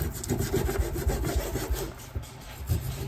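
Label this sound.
scraping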